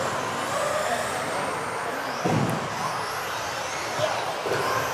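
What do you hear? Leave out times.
Several electric 1:10 off-road RC buggies racing: high motor whines rising and falling as they accelerate and brake, with tyre noise in an echoing hall.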